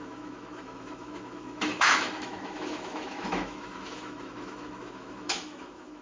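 Floor-standing can seaming machine humming steadily as a clear plastic can with a metal lid is raised into its seaming head and sealed. A loud metallic clunk and short rattle about two seconds in, then lighter clunks at about three and a half and five and a half seconds.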